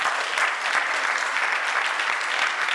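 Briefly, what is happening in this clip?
An audience applauding.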